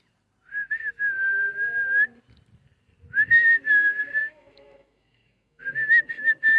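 A person whistling to call birds in to feed: three long, steady whistles, each about a second and a half long, with small wavers in pitch.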